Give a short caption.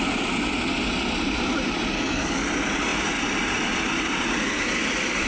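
Twin-turboprop commuter plane's engines running at ground idle on the apron.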